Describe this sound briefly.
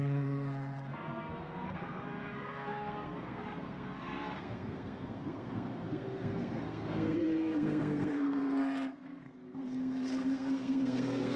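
Porsche 996 GT3 RS and RSR race cars' 3.6-litre flat-six engines at high revs, downshifting and accelerating as they pass, the engine note sliding up and down. Several passes follow one another, the sound changing abruptly between them.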